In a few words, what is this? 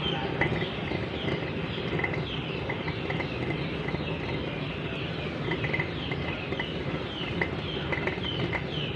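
bird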